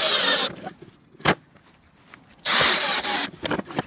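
Cordless drill with a countersink bit boring countersinks into a wooden block, running in two short bursts of under a second, one at the start and one nearly three seconds in, with a single sharp click between them.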